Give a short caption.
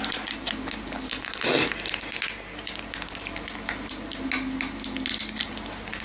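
Small plastic wasabi sachet being crinkled and torn open by hand: a scatter of sharp crackles.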